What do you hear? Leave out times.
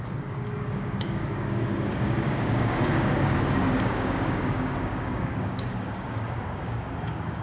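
A motor vehicle passing.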